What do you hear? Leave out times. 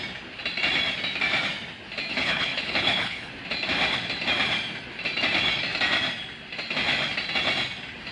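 Long CSX freight train of refrigerated boxcars rolling past.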